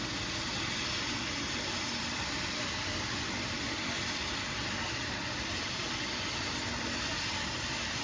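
Helicopter's engine and rotor running steadily while it sits on the ground: a loud, even, unbroken noise.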